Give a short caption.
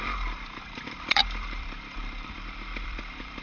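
Dirt bike engine revving up and down as it rides a rough forest trail, muffled, with heavy low wind rumble on the helmet-mounted microphone.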